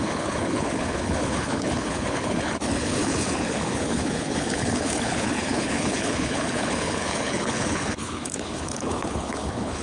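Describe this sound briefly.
A small spring creek running fast over a riffle, a steady wash of water.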